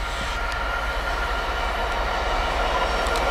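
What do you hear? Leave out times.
A train approaching and running past on the main line.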